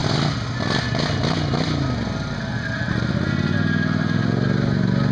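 ATV engine revving up and down in the mud, then running at a steady note that grows louder as the quad approaches.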